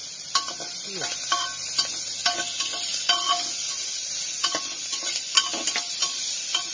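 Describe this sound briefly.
Sliced onions sizzling in butter in an aluminium pressure cooker, stirred with a metal spatula that scrapes and clinks against the pot at irregular moments.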